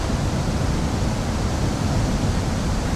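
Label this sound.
rushing noise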